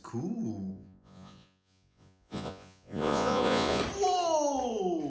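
A person's voice calling out in one long exclamation that falls steadily in pitch. It begins with a loud noisy burst about three seconds in.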